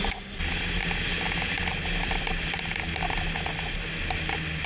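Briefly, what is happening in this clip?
Snowmobile running at a steady trail-riding speed: a constant engine drone under frequent rattling clicks from the machine.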